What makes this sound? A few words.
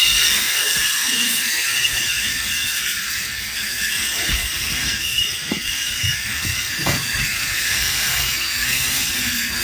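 RC helicopter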